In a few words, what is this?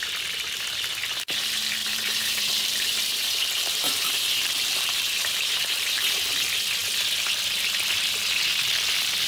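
frying chicken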